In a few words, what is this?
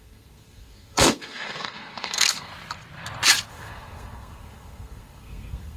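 shotgun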